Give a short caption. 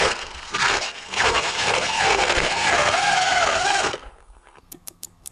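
Small electric toy motors and plastic gearboxes run on far more than their rated voltage, whirring, buzzing and clattering at high speed.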